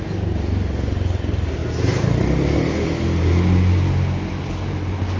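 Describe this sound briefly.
Street traffic.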